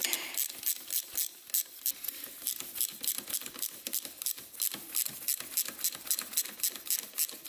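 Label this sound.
ratchet wrench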